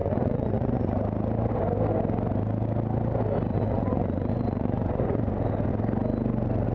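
Motorcycle engine running steadily at low speed in slow, congested traffic: a constant low drone, mixed with the noise of surrounding motorcycles and vehicles.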